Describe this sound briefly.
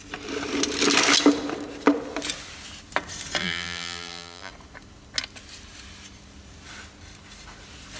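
Hand tools and a removed diesel fuel filter housing handled on a hard floor: irregular scraping, rubbing and sharp metal clinks.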